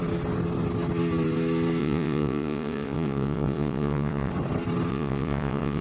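Motorboat engine running steadily at speed while towing a banana boat, heard from aboard the towing boat, with the rush of water and wake spray. The engine's note shifts a little about two and a half seconds in.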